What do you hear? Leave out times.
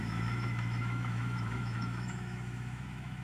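Small Komatsu crawler bulldozer at work.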